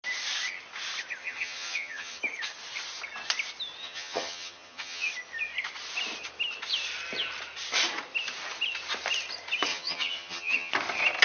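Small birds chirping in quick short calls over the repeated scratchy swish of a broom sweeping a floor.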